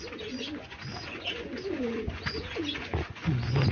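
Domestic pigeons cooing, several wavering calls one after another, with faint high chirps of small birds.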